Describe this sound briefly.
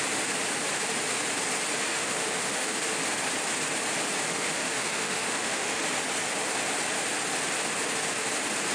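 Steady rush of a small waterfall pouring into a pool.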